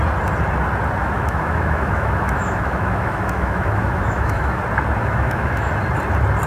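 Steady outdoor background noise, a low rumble with a hiss over it, and a few faint scattered ticks.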